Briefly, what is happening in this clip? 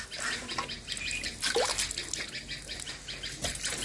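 Cow being milked by hand.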